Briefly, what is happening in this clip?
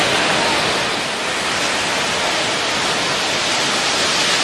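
Surf breaking on a sandy beach.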